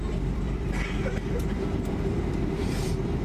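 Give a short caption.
Cabin noise of a Boeing 737-400 taxiing: the steady drone of its CFM56-3 engines at low power, a low rumble with a steady hum.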